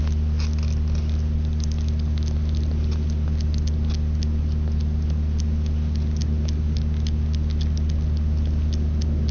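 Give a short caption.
Newborn kitten suckling on a fingertip, making faint, irregular wet clicks and smacks, over a loud steady low hum.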